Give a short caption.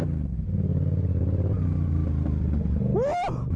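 Motorcycle engine running steadily under way, its exhaust open with the dB killer baffle popped out.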